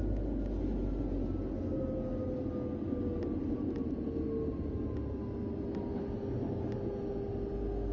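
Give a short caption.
Interior of a Warsaw tram in motion: a constant rumble under an electric traction-motor whine.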